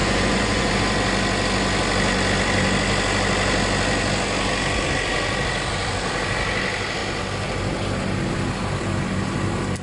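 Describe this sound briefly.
Massey Ferguson 5613 tractor's diesel engine running steadily as it pulls a boom sprayer across the field, with a faint steady high whine over it.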